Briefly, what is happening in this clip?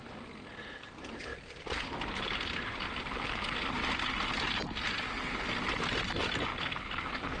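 Mountain bike rolling downhill on a trail.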